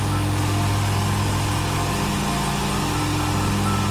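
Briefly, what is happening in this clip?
Zero-turn riding lawn mower engine running steadily.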